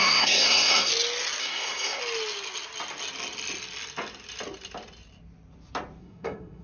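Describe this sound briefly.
Handheld angle grinder with a cutting disc slicing through a tractor's sheet-steel side panel, a loud steady grinding whine.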